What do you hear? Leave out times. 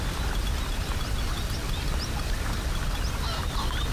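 Wind rumbling on the microphone.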